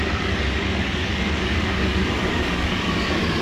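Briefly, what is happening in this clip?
Metro train running, with a steady rumble and high squealing tones from the wheels and a falling whine.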